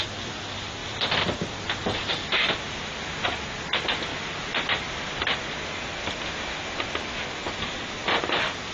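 Irregular light clicks and taps, a few a second and sometimes in quick clusters, over a faint steady low hum.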